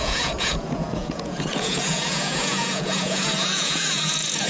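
Fishing reel rasping under load from a hooked tarpon, with its drag and gears working as line is fought. The rasp grows stronger about a second in.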